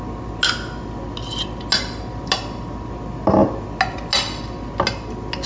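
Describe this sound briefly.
A spoon clinking, tapping and scraping against a glass casserole dish while spreading a thin layer of tomato sauce: a couple of dozen irregular sharp clinks over a faint steady hum.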